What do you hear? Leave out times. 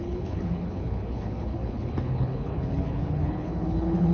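Skylink automated people mover (Bombardier Innovia APM 200) accelerating, heard from inside the car: the drive whine rises steadily in pitch and grows louder as the train gathers speed.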